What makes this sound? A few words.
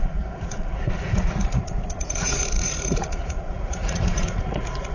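clicks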